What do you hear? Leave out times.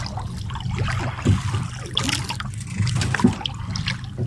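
Water splashing and lapping against the side of a small boat, over a steady low hum.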